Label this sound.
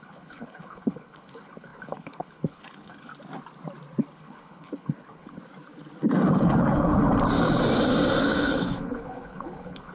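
scuba bubbles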